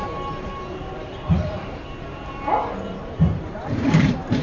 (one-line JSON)
{"title": "Badi Basti, Pushkar, Rajasthan, Inde - Un matin dans la ville de Pushkar", "date": "2014-12-01 08:21:00", "latitude": "26.49", "longitude": "74.55", "altitude": "489", "timezone": "Asia/Kolkata"}